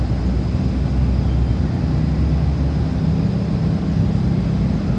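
Distant Airbus A320-214 jet airliner, its CFM56-5B turbofan engines heard as a steady low rumble.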